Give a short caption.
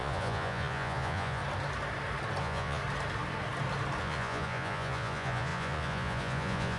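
Model train running on the track: a model electric locomotive hauling a line of tank wagons.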